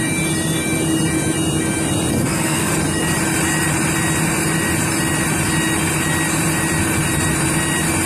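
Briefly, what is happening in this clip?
Steady, unbroken running of a crawler crane's diesel engine, a constant low hum under a broad machine noise.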